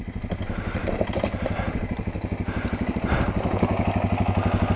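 Single-cylinder four-stroke dirt bike engine running at low, steady revs with an even pulsing beat.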